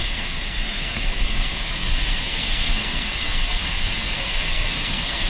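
Steady rushing hiss of a rocky river waterfall pouring into a pool below, with an uneven low rumble underneath.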